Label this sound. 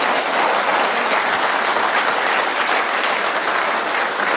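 applause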